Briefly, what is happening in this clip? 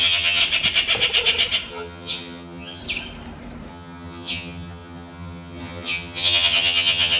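Bird calling.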